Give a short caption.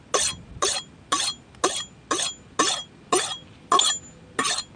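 A kitchen knife being sharpened by hand.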